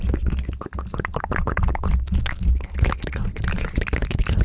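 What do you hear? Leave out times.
Fast ASMR hand movements right at a condenser microphone: a dense run of quick clicks and taps over a steady low rumble from hands and air brushing close to the mic.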